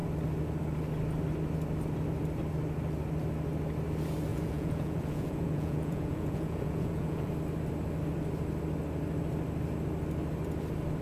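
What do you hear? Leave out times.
Tanker truck's diesel engine running steadily under way, a constant-pitched drone with road noise and no change in speed or load.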